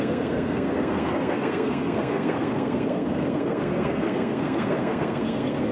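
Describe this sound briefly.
Freight train's loaded flatcars rolling past close by: a steady rumble of steel wheels on rail.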